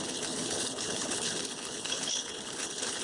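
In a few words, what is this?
frying batter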